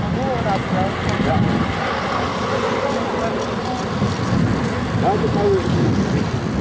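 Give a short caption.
Wind buffeting the microphone, with indistinct voices talking in the background.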